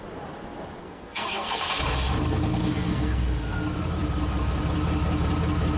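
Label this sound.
truck engine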